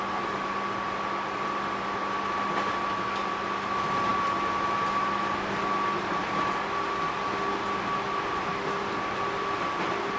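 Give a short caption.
JR 205 series 600 subseries electric train running, heard from inside the car.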